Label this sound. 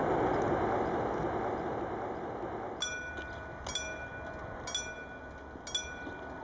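crossing bell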